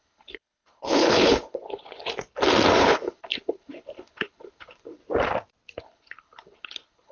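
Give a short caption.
Close-miked eating.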